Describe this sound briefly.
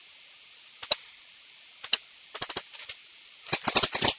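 Computer mouse and keyboard clicks: a double click.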